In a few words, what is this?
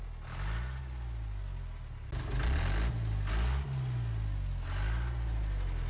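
jeep engine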